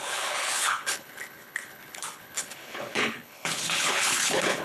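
Permanent marker scratching across paper in short drawing strokes, with a few light ticks. A little after three seconds in comes a knock on the wooden table, the loudest sound, then paper rustling as a sheet is handled.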